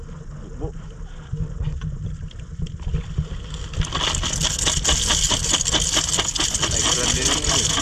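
A mass of small sikad-sikad sea snail shells clattering as they are poured from a basin into a sack. The clatter starts about three and a half seconds in and rattles on densely. A low wind rumble on the microphone runs underneath.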